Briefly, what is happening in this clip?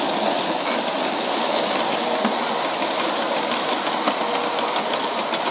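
G-scale (1/29) model passenger train, Aristo-Craft E9 diesels pulling nine heavyweight cars, running along the track with a steady rolling noise of wheels on rail.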